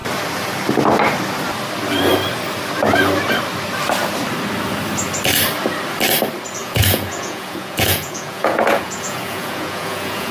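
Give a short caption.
Workshop tool sounds on wooden furniture parts: about a dozen sharp clicks and knocks, spaced irregularly, some in quick pairs.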